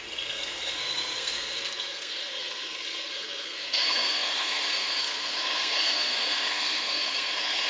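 Electric hand mixer running, its beaters whipping heavy cream in a glass bowl toward soft peaks. The motor whine climbs as it spins up, steps higher and louder about three and a half seconds in, and winds down near the end.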